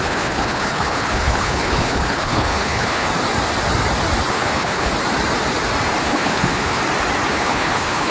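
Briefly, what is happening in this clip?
Steady rush of water from a rocky mountain stream and its small cascades.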